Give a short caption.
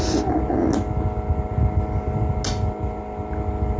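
Handling noise from a phone held against hair and skin: a low rumbling rub with a few sharp clicks.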